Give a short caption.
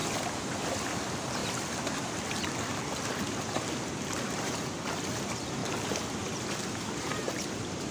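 Bare feet wading and splashing through shallow muddy water, over a steady rushing hiss with faint scattered ticks.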